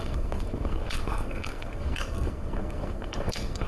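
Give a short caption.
Close-miked chewing and biting of food, with scattered crunches and many sharp clicks.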